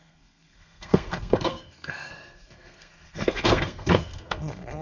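Knocks and rattles of a steel cattle chute as a restrained young bovine shifts about while a trocar is worked out of its side, then the animal's wavering low bawl near the end.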